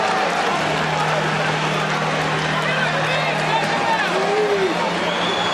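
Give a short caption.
Ballpark crowd noise mixed with indistinct shouting from the players scuffling on the field during a brawl. It is a steady din of many overlapping voices with no single clear speaker.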